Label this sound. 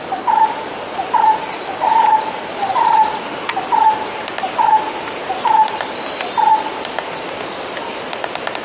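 bird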